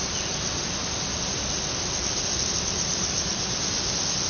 Ontex, France - Prairie stridulante
Une prairie aux hautes herbes sèches non cultivée. Symphonie de criquets et sauterelles.
France métropolitaine, France